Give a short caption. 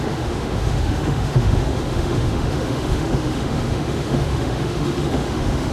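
Steady road noise of a car driving on a rain-soaked road, heard from inside the cabin: tyres on wet asphalt and rain on the car.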